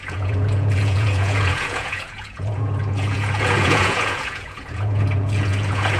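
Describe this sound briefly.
Samsung washing machine on its wash stage.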